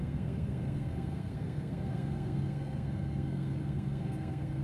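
Steady engine hum heard from inside a vehicle moving across an airport apron, a low even drone with a fainter higher tone above it.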